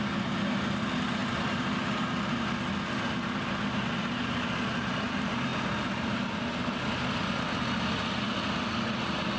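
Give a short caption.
Claas Jaguar 970 forage harvester's V8 engine and chopper running steadily under load as it chops tall sorghum, mixed with the engine of the tractor hauling the trailer alongside.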